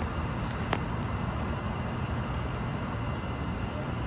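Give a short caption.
Crickets trilling at night: one steady high-pitched tone over faint hiss.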